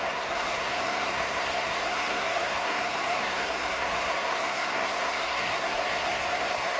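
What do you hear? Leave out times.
Home-movie film projector running: a steady whirring noise with a constant mid-pitched hum.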